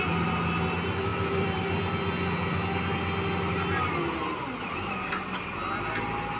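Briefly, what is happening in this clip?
LiuGong 848H wheel loader's diesel engine revving up and falling back in long swells as it works its bucket, loading iron ore into a dump truck.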